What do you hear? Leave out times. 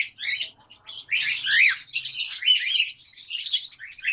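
Parrots chirping and calling in a dense, nearly continuous chatter of short, rising high chirps.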